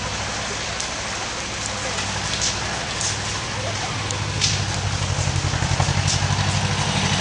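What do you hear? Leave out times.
Wood fire crackling, with irregular sharp pops and faint voices now and then.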